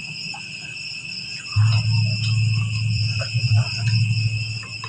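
Steady chorus of crickets, with soft smacking and clicking sounds of people eating grilled fish by hand. A low steady hum comes in about two seconds in.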